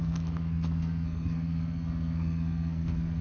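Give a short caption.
A vehicle's engine running steadily with a constant low hum, as it drives along.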